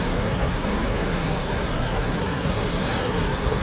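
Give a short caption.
Big storm waves breaking along a rocky shore.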